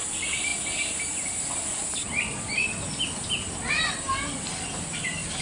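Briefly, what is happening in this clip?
Outdoor birds chirping and calling, many short rising and falling notes, over a steady high insect drone.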